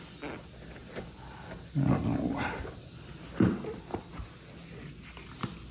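Motorcycle seat being handled and pressed onto the frame: a rustling scrape lasting about a second, then one sharp knock, with a few light clicks around it.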